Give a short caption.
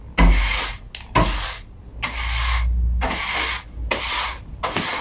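High-heeled pumps scraping and grinding sawdust against a hard floor, with a bristle broom sweeping the sawdust.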